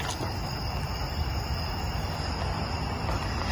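Crickets chirring steadily in a night-time chorus, over a low rumble.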